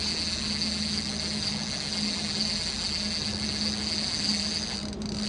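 Fishing reel's drag buzzing steadily as a hooked salmon takes line, over the low steady hum of the boat's engine. It dips briefly about five seconds in.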